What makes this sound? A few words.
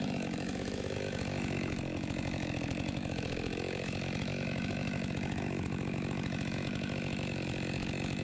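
chainsaw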